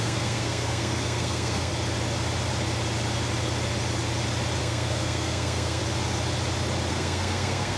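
1971 Cadillac DeVille's 472 cubic-inch V8, fed by a freshly restored Quadrajet carburetor, running at a steady high idle just after being started. Its note shifts slightly near the end, which the owner takes for the vacuum advance kicking in and smoothing the idle.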